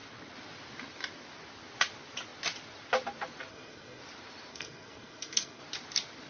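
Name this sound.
knocking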